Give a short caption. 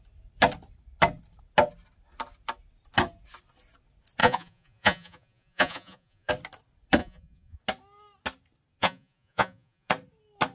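Machete chopping into the base of a green bamboo pole.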